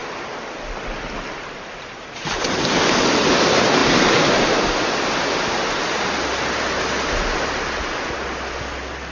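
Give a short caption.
Sea waves washing and breaking, swelling and fading in long surges.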